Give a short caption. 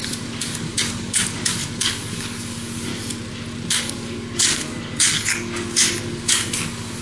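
Facial treatment machine running with a steady hum.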